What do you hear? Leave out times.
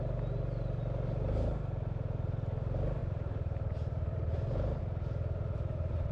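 Steady engine and road noise from a vehicle driving along an unpaved dirt road.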